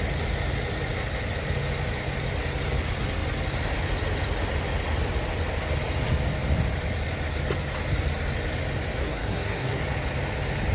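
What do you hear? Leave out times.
Scania R450 Euro 6 tractor unit's 13-litre six-cylinder diesel idling steadily.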